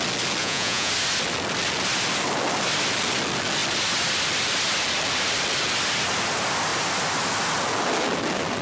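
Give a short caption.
Steady rushing noise of a helicopter in flight, heard from inside the cabin: engine, rotor and wind blended into a dense, even hiss.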